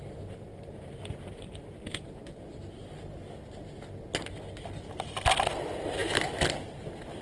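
Curtains being handled right against the camera: fabric rustling with a few light clicks, then a louder stretch of rustling and crackle about five and a half to six and a half seconds in.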